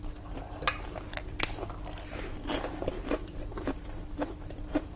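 People chewing crunchy oven-baked breaded prawns and chicken nuggets with a panko-and-crushed-crisps coating: faint, irregular crisp crunches as the coating breaks between the teeth.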